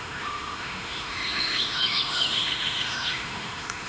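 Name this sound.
bird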